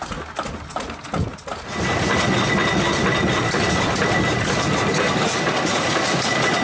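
Single-cylinder Cummins Model F diesel engine running. Evenly spaced, quieter knocks for about two seconds, then a cut to a louder, dense, steady clatter with a thin high tone for the rest.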